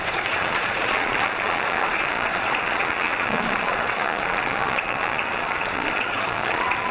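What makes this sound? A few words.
applause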